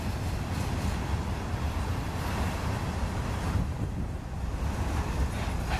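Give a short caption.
Freight train cars rolling past.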